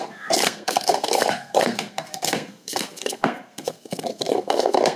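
Plastic sport-stacking cups clattering in quick succession as they are stacked up and brought back down on a mat, a rapid string of hollow clacks and taps several times a second.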